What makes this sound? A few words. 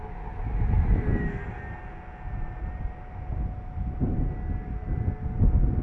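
wind noise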